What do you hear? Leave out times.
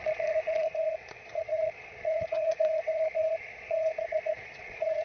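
Morse code from a portable QRP shortwave transceiver during an amateur-radio CW contact: a single steady tone keyed on and off in dits and dahs.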